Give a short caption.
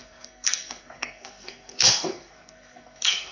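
Close-up eating sounds as pounded yam fufu is eaten by hand with okra soup: irregular wet smacks, squelches and clicks of fingers in the slimy soup and of the mouth chewing, with quiet gaps between. A faint steady hum lies underneath.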